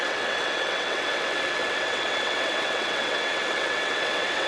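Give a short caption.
Clarke B2 floor edger's electric motor running at high speed with a loud, steady whine and hiss while a commutator stone is held against the spinning commutator to seat the new carbon brushes and polish the copper.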